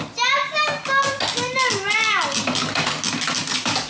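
A child's high voice calls out with rising and falling pitch for about two seconds, over a quick, dense run of plastic clicking and rattling from toy cars being pushed and revved on a wooden tabletop.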